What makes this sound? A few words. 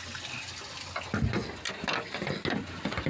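thermostat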